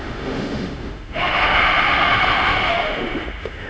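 A man breathing hard through a held core exercise: a quieter breath, then a long, loud breath starting about one and a half seconds in and fading away near the end.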